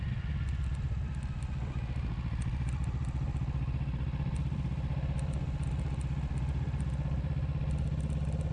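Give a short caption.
Onboard sound of a Kawasaki Z650's parallel-twin engine under way, with wind rushing past.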